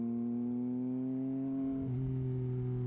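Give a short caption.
Yamaha MT-09's 890 cc inline-three engine through a Revoc SP full exhaust system, ridden on the road. The engine note rises and falls with the throttle.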